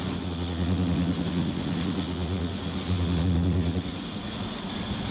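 Ultrasonic transducer running in a water-filled resin tank: a steady low hum under hiss and a constant high-pitched whine. The hum weakens about four seconds in.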